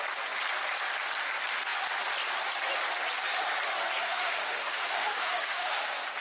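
Basketball crowd in an indoor arena applauding steadily.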